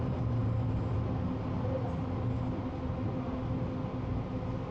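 Tram running along its track, heard from on board: a steady low rumble of wheels on rail with a steady electric hum over it.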